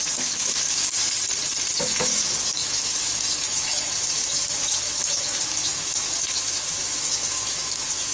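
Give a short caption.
Sliced onions sizzling in hot oil in a pot, stirred with a wooden spoon that knocks lightly against the pot now and then.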